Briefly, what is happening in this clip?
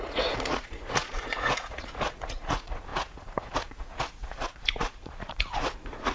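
Close-up mouth sounds of a person biting into and chewing a soft white bun: wet, crackly chewing throughout, with three louder stretches of biting spread through.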